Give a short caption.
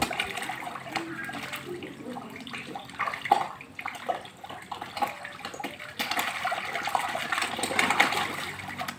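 A swarm of catfish thrashing and splashing at the water's surface as they feed on a chunk of grilled chicken held in the water, the churning coming in repeated surges with sharp slaps.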